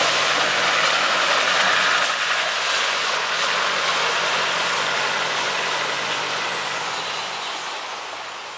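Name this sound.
off-road vehicle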